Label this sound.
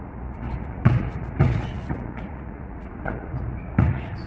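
basketball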